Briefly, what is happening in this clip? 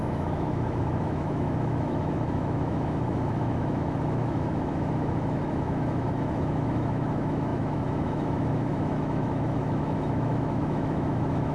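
Interior sound of an MCI D4000 coach's Detroit Diesel Series 60 engine and Allison B500 drivetrain.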